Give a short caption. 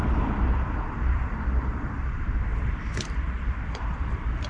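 Steady outdoor noise with a strong low rumble and hiss.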